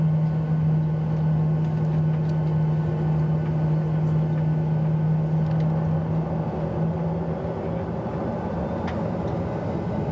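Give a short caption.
Cabin noise inside a Boeing 737-800 taxiing: the steady rumble of its CFM56 engines and the cabin air.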